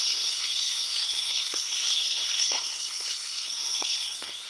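Whole fish frying in a pan of hot oil: a steady, high sizzle, with a few faint ticks.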